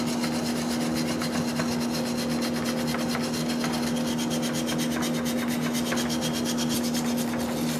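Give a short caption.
A stiff brush scrubbing the painted metal body of a bottle jack in rapid back-and-forth strokes, with a few knocks of the brush against the metal.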